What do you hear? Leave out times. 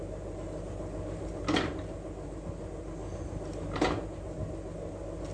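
Hand-operated flywheel press bending brass terminal tags.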